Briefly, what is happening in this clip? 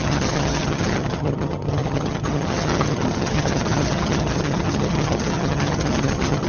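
Wind buffeting the microphone and the steady roar of a steel roller coaster train running along its track at speed, heard from the back seat of Goliath.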